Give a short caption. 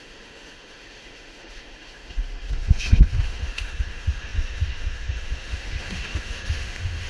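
Water rushing and sloshing around a rider sliding down a water-park slide, heard close up on a body-worn camera.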